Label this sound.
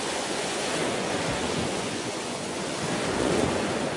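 ocean surf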